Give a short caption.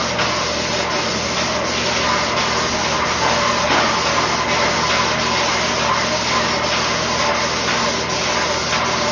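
Airless paint sprayer spraying pre-catalyzed lacquer.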